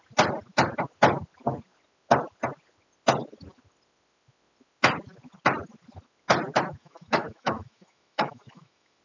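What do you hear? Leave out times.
Chalk writing on a chalkboard: a run of short, sharp taps and scrapes as figures are written.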